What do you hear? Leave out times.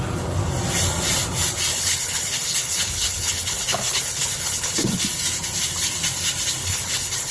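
Rhythmic scraping made of many quick, hissy strokes.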